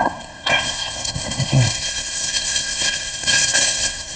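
A plate set down on the worktop with a sharp knock, then rustling and crackling as gloved hands handle raw minced meat, with a few louder crackles near the end.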